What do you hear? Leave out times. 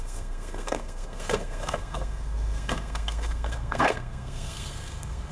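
Packaging being handled.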